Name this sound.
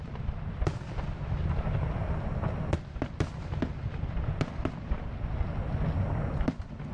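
fireworks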